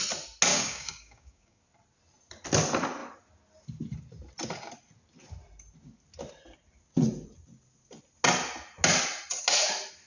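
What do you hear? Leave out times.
Irregular rustling, scraping and clicks as 10/3 electrical cable and its wires are handled and worked into a metal sub panel box.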